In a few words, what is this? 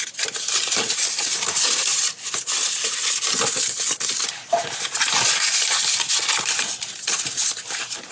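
paper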